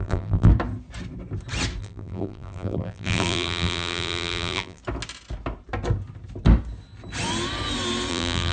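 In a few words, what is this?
electric screwdriver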